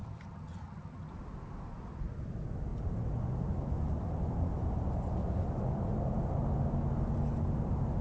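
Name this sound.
ambient noise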